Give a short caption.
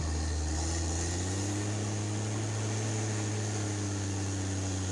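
Forestry skidder's diesel engine running hard under load while dragging a heavy disc harrow.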